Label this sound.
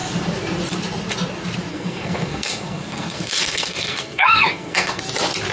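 packaging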